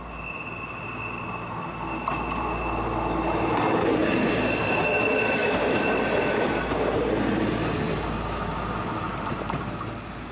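A FAL ATR 220 diesel multiple unit passes close by on a curve. Its engine and wheels build to the loudest point about four seconds in, then fade as it draws away. A steady high-pitched squeal of wheel flanges on the curved rail runs through most of the pass, with a few sharp clicks from the rails.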